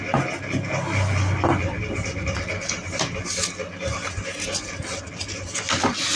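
A square sheet of origami paper being handled, rubbed flat and creased by hand on a wooden table: soft scratching and rustling with a few sharp paper crinkles, the loudest about five and a half seconds in.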